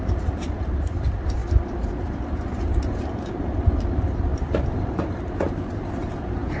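Hand peeler scraping the skin off raw green mangoes over a metal plate: scattered light clicks and scrapes over a low rumble.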